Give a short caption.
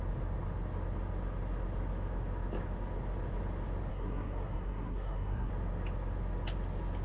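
Truck being driven on the road: steady engine and road noise.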